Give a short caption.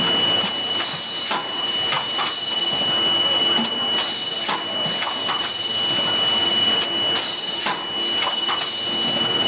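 SP-1220A automatic juice cup filling and sealing machine running, a continuous mechanical clatter of irregular clicks and knocks with a steady high-pitched tone over it.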